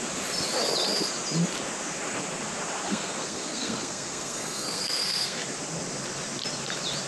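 Outdoor ambience: a steady high drone of insects, with a few short high bird chirps scattered through it.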